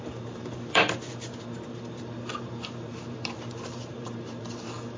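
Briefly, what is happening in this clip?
Scattered light clicks, knocks and scrapes of a fork, measuring cup and hands working floured dough on a metal baking sheet.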